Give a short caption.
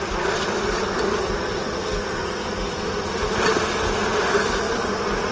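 Honey bees buzzing at an open hive: a steady hum from the mass of bees on a brood frame being brushed off into a bowl.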